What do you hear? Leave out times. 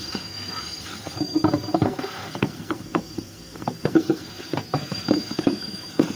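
Vacuum cleaner running with a steady high whine, vacuuming dirt out of an empty plastic air filter box, with many clicks and knocks as the nozzle works around inside it.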